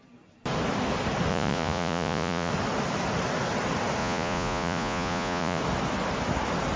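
Steady beach ambience: an even, loud rush of surf and wind that cuts in abruptly about half a second in, after near silence.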